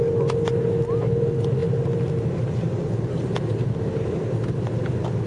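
Airliner cabin noise while taxiing after landing: the jet engines' steady low rumble, with a steady hum tone that fades out about two and a half seconds in and a few light clicks.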